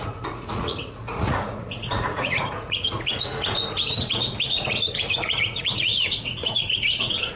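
European goldfinch singing: a fast run of short, bright chirps and twitters that starts about two seconds in and goes on for about five seconds.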